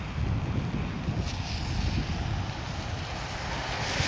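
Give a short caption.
Wind buffeting the phone's microphone over the steady rushing hiss of a twin-engine turboprop airliner's engines as it taxis away.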